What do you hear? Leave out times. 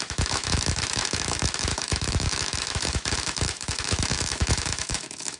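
Ground fountain firework spraying sparks.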